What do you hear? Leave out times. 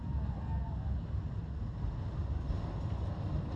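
Low, fluctuating rumble of a Vekoma Boomerang steel roller coaster train running on its track out of sight, mixed with wind on the microphone.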